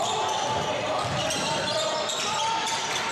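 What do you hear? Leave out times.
Live basketball game sound: voices of the crowd and players over a steady hubbub, with a basketball being dribbled on the court.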